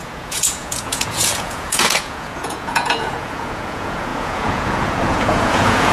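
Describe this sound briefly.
A steel tape measure and marker handled against metal chair legs.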